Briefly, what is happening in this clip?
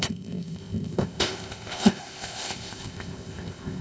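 Scattered sharp knocks and clicks.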